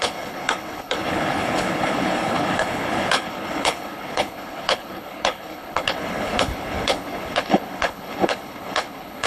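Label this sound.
knocking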